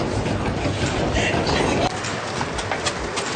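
Suitcase wheels rolling over a tiled terminal floor amid busy echoing background noise. About one and a half seconds in, the sound drops abruptly to a quieter outdoor background with scattered light footsteps.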